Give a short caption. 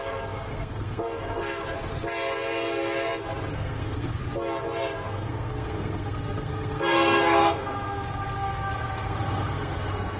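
A CSX freight locomotive's air horn sounds a string of blasts for the grade crossing.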